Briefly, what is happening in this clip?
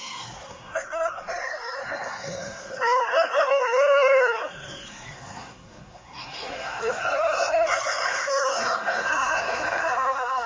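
Several roosters crowing, one crow after another.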